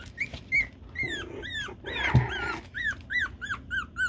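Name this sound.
puppy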